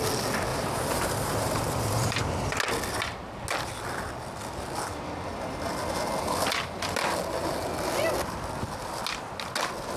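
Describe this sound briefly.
Skateboard wheels rolling over pavement, with repeated sharp clacks and knocks of the board, from pops and landings, scattered irregularly throughout.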